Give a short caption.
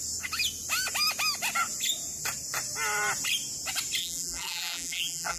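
Javan myna singing: fast rattling runs of harsh repeated notes mixed with short whistles and chatters, over a steady high hiss.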